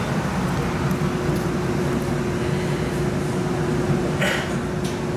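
Inside a Siemens S70 streetcar pulling away from a stop: a steady low rumble and hum of the car under way. A steady tone comes in about half a second in, and a brief high squeal sounds about four and a half seconds in.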